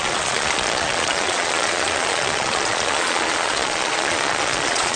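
Steady rushing of a trout stream's flowing water.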